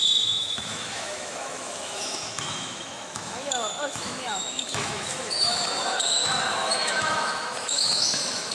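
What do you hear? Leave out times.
Basketball bouncing on a gym floor as play restarts, among players' and spectators' voices echoing in a large hall.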